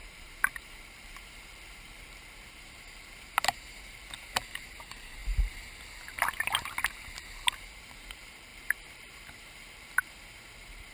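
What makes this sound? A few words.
stream water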